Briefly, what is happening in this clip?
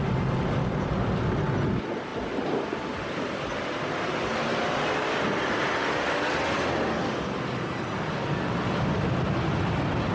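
Road noise on a motorcycle ride.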